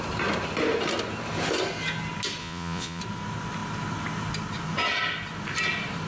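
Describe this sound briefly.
Metal fuel line being handled and bent by hand and with a hand tube bender on a metal workbench: scattered clicks, taps and scrapes of metal on metal.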